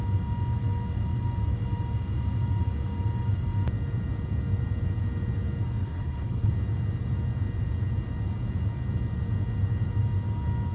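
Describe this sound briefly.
Steady aircraft drone inside a refuelling tanker during boom contact with an E-3 Sentry.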